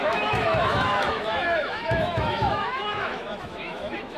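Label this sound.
crowd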